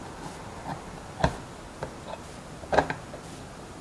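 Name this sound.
gauge housing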